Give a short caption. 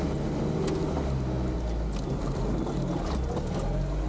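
Off-road Toyota's engine heard from inside the cabin, pulling over rough ground on a trial stage.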